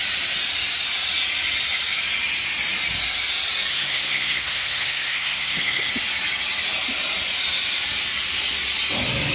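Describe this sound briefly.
Steady hiss of a hand-held pressure sprayer misting engine-cleaning chemical.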